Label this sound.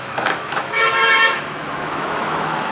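horn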